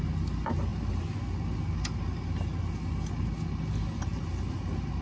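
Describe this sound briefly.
A steady low hum in the background, with a few light, sharp metal clicks as a 5/8 spark plug socket and extension are worked down into a spark plug well.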